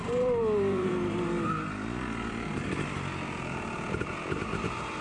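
Dirt bike engine revving: one rev about half a second in that rises and then falls away, then running at low revs.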